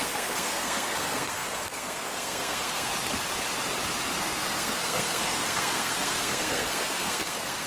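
Muddy floodwater rushing through a washed-out road, a steady rushing noise.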